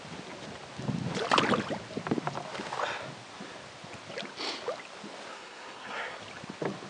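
Handling noises in a small fishing boat: irregular knocks and scrapes against the hull and gear, with rustling, as the angler picks up a landing net by its long handle. The loudest, busiest cluster comes between one and two seconds in, with smaller ones later.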